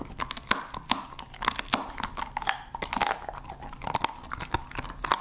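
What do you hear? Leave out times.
Border collie chewing a strip of raw red meat.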